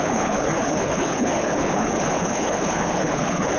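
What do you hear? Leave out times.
Fast-flowing stream rushing steadily, its water high and swift after heavy rain.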